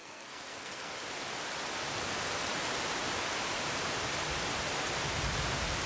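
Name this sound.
rain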